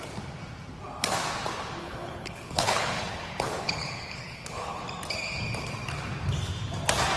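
Badminton rally: rackets striking the shuttlecock every second or two, each a sharp hit that echoes in the hall, with short squeaks of shoes on the court floor between the strikes.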